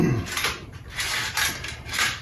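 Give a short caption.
Cordless drill run in short trigger bursts, its motor whining up and winding down several times, mixed with clicks and clatter of the tool being handled.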